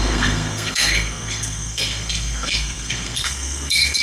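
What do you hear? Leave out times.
Hand tools working scooter bolts: a socket ratchet clicking in short quick runs and steel tools clinking against metal.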